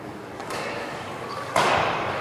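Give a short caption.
Badminton rackets hitting a shuttlecock during a rally, several sharp cracks that echo around a gymnasium.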